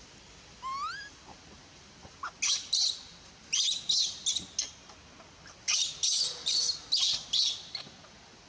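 Baby macaque crying: one rising whimper about half a second in, then over a dozen short, shrill screams in three quick runs. These are an infant's distress cries as its mother pushes it away and refuses to let it nurse.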